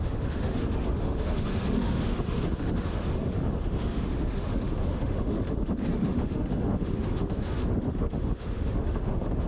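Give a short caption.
Enduro dirt bike engine running at low revs over rough ground.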